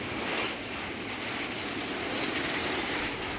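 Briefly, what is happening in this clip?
Turbofan jet noise from a formation of CASA C-101 jet trainers flying low on approach with gear down.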